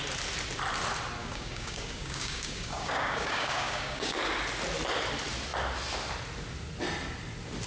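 Table tennis rally: the celluloid ball clicking sharply off the bats and the table, the hits coming roughly every half to three-quarters of a second for most of the exchange, with a short echo after each in a large hall.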